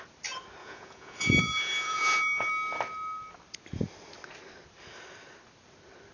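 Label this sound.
kettlebell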